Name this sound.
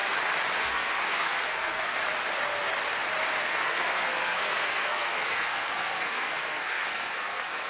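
crowd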